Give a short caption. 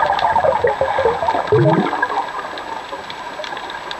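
Muffled underwater noise through a camera housing on a speargun.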